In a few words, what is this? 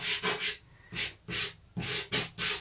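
pastel drawing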